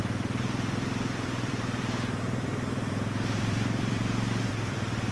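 ATV engine idling steadily.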